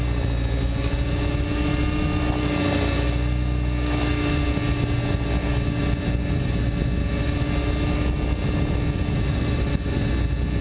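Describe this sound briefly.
Compass 7HV electric RC helicopter in flight, heard from a camera mounted on its frame: the steady whine of the motor and drive gears over the drone of the rotor blades. The pitch dips and recovers slightly a few times as the helicopter is thrown through manoeuvres.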